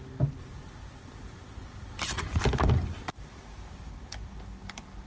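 A paperback cookbook being handled: pages rustle and the cover knocks as the book is closed and turned over, loudest about two and a half seconds in, with a few light clicks before and after.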